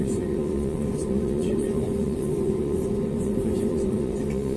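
Steady hum and low rumble heard inside the Airbus A320neo cabin during de-icing, with a few held pitched tones and no change in level. Faint ticks of de-icing fluid spray hitting the fuselage and window come and go.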